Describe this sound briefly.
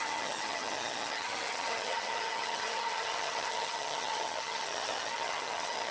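Small electric chainsaw cutting through a thick log, a steady high motor whine with the chain rasping through the wood. The pitch wavers and sags a little as the saw works under load.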